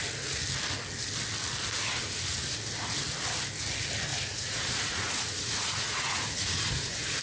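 Hands in thin plastic food gloves kneading and squeezing a crumbly, dry dough of polvilho doce, wheat flour, sugar, eggs and oil in a glass bowl. Soft, repeated rustling and crumbling strokes, about two a second. The dough is still at the crumbly 'farofinha' stage, short of egg.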